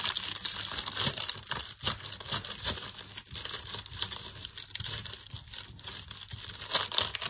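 Thin paper being peeled slowly off a paint-covered gel printing plate to pull the print, with a steady crackling rustle that thins out near the end.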